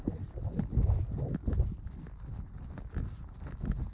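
A pony's hoofbeats on a soft grass track: a repeating run of dull, low thuds, a few a second, as it moves on briskly under a rider.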